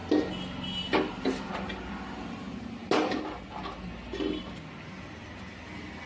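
Scattered metal knocks and clatter as an aluminium pot is handled and set onto a single-burner gas stove's pan support, the loudest knock about two and a half seconds in, over a steady low hum.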